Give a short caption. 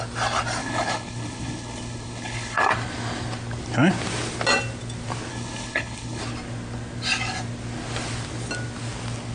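Chef's knife dicing portobello mushrooms on a wooden cutting board: a run of quick, light taps.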